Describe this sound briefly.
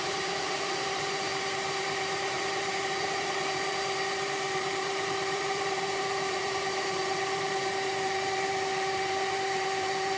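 Electric hand mixer on a stand beating eggs and oil into cake batter, its motor running with a steady whine.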